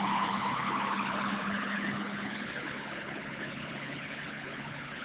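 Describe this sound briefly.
A car driving past on the street.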